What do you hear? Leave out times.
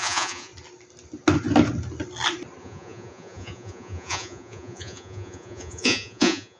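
A table knife scraping across crisp toasted baguette as jam is spread on it.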